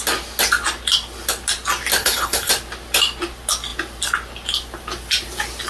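A person chewing a mouthful of food with the mouth closed: faint, irregular soft clicks and smacks.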